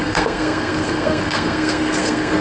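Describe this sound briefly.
Metal spoon tapping against the rim of an aluminium tray.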